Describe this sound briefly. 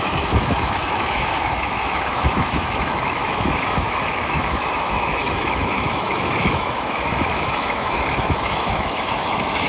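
Wind buffeting the microphone in uneven low gusts, over a steady hiss.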